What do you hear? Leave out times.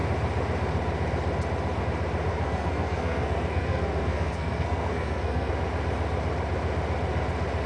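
Twin Cummins KTA-50L diesel engines of a GE CM22-7i (GEA) diesel-electric locomotive running steadily with the locomotive standing still: a constant loud engine sound with a fast low throb.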